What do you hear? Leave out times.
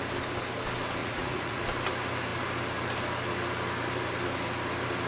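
Steady room tone: an even low hum with a soft hiss and no distinct events.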